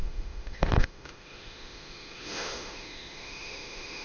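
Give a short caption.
Aerocraft 1906 GPS quadcopter drone spinning up its motors and lifting off.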